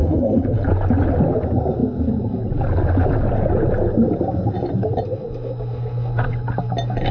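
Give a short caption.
A diver breathing underwater through helmet or mask gear.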